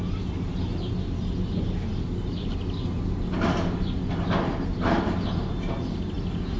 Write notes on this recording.
Dachdecker decken eine Garage mit Blechprofilen, Vögel zwitschern. Roofers cover a garage with heet metal profiles, birds chirping.